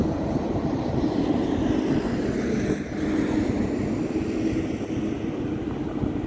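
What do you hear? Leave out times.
Airliner jet engines.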